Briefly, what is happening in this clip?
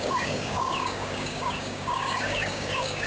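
Wild birds calling in African bush.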